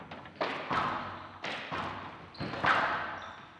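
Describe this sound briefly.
Squash rally.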